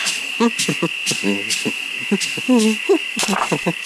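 A small puppet character's voice humming to itself in a string of short, bobbing notes, over a steady high thin background tone.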